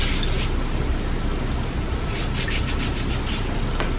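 Skin rubbing on skin as freshly sprayed perfume is worked in at the wrists: soft brushing strokes at the start, then a quick run of them about two to three and a half seconds in. A single sharp click near the end.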